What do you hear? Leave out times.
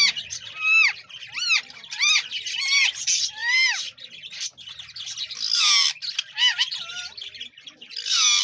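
Rose-ringed parakeet calling: a dense run of quick chirps and arched rising-and-falling whistled notes.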